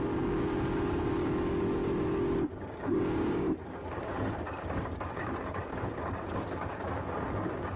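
Steam whistle on a 1920 Huber steam traction engine: one long blast that cuts off about two and a half seconds in, then a short second blast. After that the engine keeps running with a steady mechanical noise.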